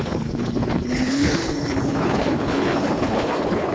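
Engine of a Kubota utility vehicle running steadily, its pitch rising a little about one and a half seconds in, under wind buffeting the microphone.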